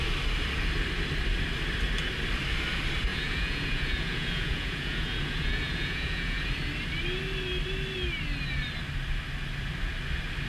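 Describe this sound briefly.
Steady rush of air streaming past the ASK 13 glider's canopy in flight.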